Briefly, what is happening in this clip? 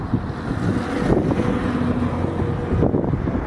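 Wind buffeting an outdoor microphone, a loud, rough rumble with uneven gusts.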